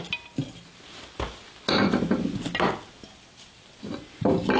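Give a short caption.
Wooden workbench drawer being slid and steel carving tools clinking and clattering against each other and the wood as they are picked through, in uneven spells of noise with short pauses.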